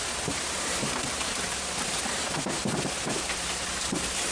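Scattered soft taps and knocks of movement in a quiet room, with a quick run of them about two and a half seconds in, over a low steady hum.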